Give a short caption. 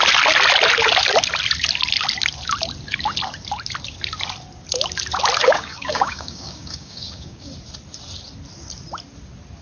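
A wet cloth dunked, swished and lifted in shallow pond water while clothes are rinsed by hand: sloshing and splashing with dripping and trickling water, in two main bouts.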